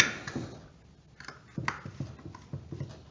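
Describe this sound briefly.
Scattered light clicks and taps as a T-handle Allen key turns the screws out of a plastic engine cover and hands shift the cover.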